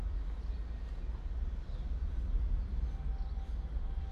cemetery, Esch-sur-Alzette, Luxemburg - walking
short walk over the cemetery of Esch-sur-Alzette
(Sony PCM D50, Primo EM172)
Canton Esch-sur-Alzette, Lëtzebuerg